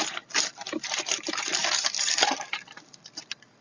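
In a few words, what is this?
card pack wrapper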